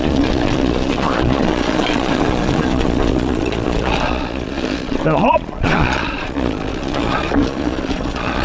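Hardtail 29er mountain bike running fast down a dry dirt singletrack: continuous tyre rumble and frame rattle, with sharp knocks as the wheels hit ruts and rocks. A short rising sound about halfway through is the loudest moment.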